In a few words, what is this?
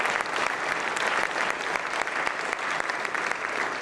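applause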